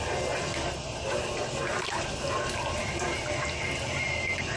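Wooden spoon stirring a thin white sauce of butter, flour and milk in a pan as it heats toward thickening: faint wet sloshing with small clicks, one a little louder about two seconds in.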